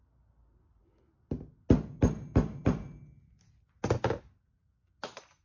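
Hammer striking a large nail used as a punch on a cable lug resting on a bench vise's anvil, punch-crimping the lug onto the cable. Sharp metal-on-metal blows with a brief ring: one blow, a quick run of four, then two close pairs near the end.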